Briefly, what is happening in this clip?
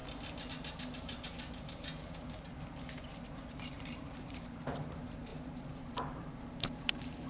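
Westie puppies scrabbling on newspaper: light rapid ticking and rustling from paws and play.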